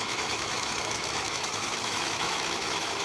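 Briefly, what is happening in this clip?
Top Fuel dragsters' supercharged nitromethane V8s.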